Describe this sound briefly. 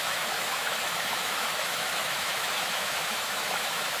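Small stream sliding in a thin sheet down a sloping rock slab in a small waterfall: a steady, unchanging rush of water with little deep rumble.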